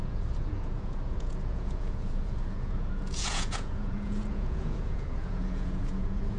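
A steady low background rumble, with one short rustle of glove fabric and packaging about three seconds in as a waterproof motorcycle glove is handled.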